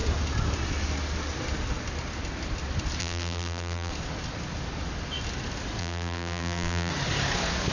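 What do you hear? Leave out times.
Steady rushing noise of riding along a wet road: wind on the phone microphone and tyres on wet asphalt.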